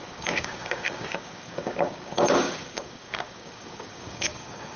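Irregular small metal clicks and taps as a circlip is pushed down around its edges into the bore of a Honda TRX400EX rear brake master cylinder to seat it in its groove, with one sharper click about two and a half seconds in.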